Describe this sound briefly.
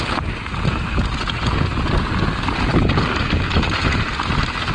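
Full-suspension mountain bike rolling fast over rocky dirt singletrack. The tyres give a steady rush of noise, and the frame, chain and suspension add a constant clatter of small knocks and rattles as it hits roots and rocks.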